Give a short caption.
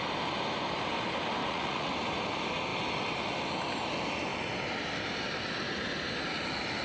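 Hose-fed gas torch burning with a steady, loud rushing flame as it heats a bar of spring steel to red heat for bending.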